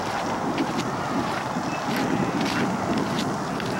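Steady outdoor rush of wind on the microphone, with a few faint, sharp ticks scattered through it.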